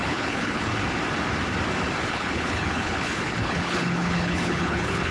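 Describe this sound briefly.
Steady rushing noise of lit gas stove burners in a kitchen.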